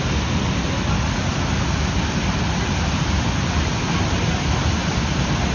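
Nafakhum waterfall pouring into its plunge pool: a steady rushing of falling and churning water that does not let up.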